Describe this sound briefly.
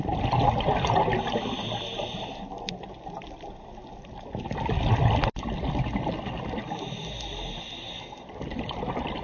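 Scuba diver breathing underwater through a regulator.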